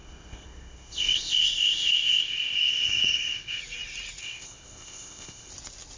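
A high, wavering whistle, starting about half a second in and held for about three and a half seconds.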